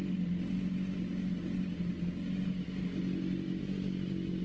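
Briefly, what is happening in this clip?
BMW S1000RR inline-four engine idling steadily through an Akrapovič Shorty full exhaust system. Two short sharp sounds.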